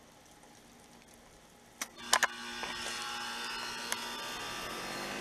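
A 2004 Comfort Range heat pump outdoor unit starting back up after a defrost cycle: a few sharp clicks about two seconds in, then a steady mechanical hum comes on. The hum rises in pitch and grows louder toward the end as the outdoor fan spins up, the unit returning to heat mode.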